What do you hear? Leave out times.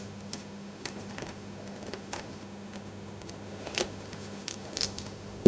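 Scattered light clicks and taps of a small precision screwdriver backing tiny screws out of a smartphone's plastic back frame.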